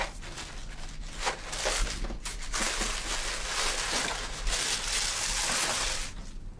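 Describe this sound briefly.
Tissue paper rustling and crinkling as it is pulled out of a paper gift bag.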